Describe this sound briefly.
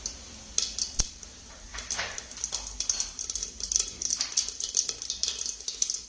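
Cumin seeds crackling in hot ghee in an aluminium pressure cooker: irregular small pops and ticks as the seeds splutter.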